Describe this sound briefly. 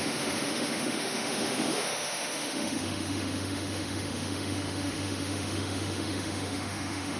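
Heavy-duty wheat cleaning and grinding machine running with a steady mechanical hum and hiss.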